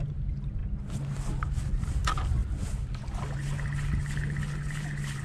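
Spinning reel being cranked, giving a fast even ticking with a thin whine from its gears from about halfway through, over a steady low hum. There is one sharp click about two seconds in.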